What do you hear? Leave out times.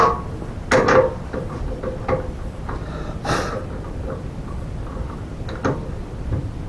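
Green cherry log blank being handled and seated in the metal scroll chuck of a wood lathe.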